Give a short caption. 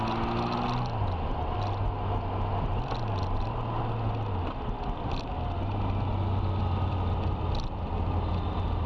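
Touring motorcycle engine running at road speed with wind rushing over the bike.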